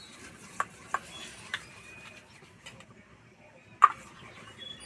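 Steel ladle stirring thick semolina batter in a stainless steel bowl, with a few sharp clinks of metal on metal as it knocks the bowl's side. The loudest clink comes about four seconds in.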